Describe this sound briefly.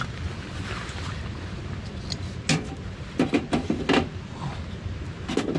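Split wood kindling knocking and clattering as it is handled and loaded into a small steel wood stove's firebox.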